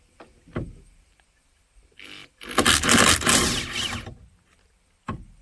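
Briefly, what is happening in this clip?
Cordless drill-driver with a screwdriver bit backing out the cross-head screws of a car door hinge.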